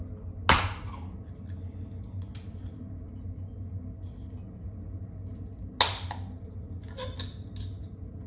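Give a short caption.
Clicks, scrapes and light metallic rattles as an old recessed can light's trim and bulb are worked loose from the ceiling by hand.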